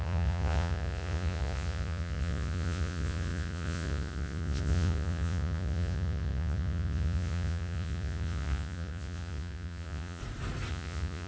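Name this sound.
vehicle engine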